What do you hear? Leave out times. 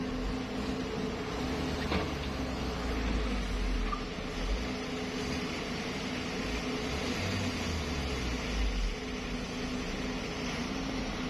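Caterpillar 320B hydraulic excavator's diesel engine running steadily under the work of digging and swinging, its low rumble swelling and easing several times as the hydraulics take load, with a dump truck's diesel idling.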